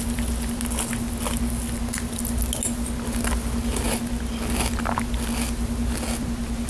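A plastic bowl and spoon being handled: a few sharp clicks and taps about two and a half seconds in, and fainter scattered ticks, over a faint steady hum.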